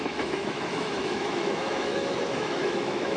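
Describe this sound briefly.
BB18¼ class steam locomotive 1089 and its carriages running past at speed.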